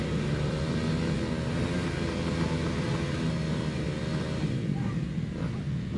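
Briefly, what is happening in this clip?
Motocross dirt bike engines running and revving over a steady loud rumble, their pitch rising and falling.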